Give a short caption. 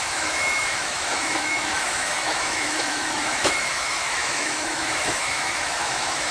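Ola 2-in-1 hair dryer brush running steadily while being drawn through hair: an even blowing hiss with a faint motor whine.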